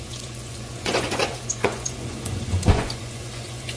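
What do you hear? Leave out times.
Batter-coated corn dogs deep-frying in a stainless steel pot of oil, sizzling steadily over a low hum, with a few light clacks and scrapes against the pot.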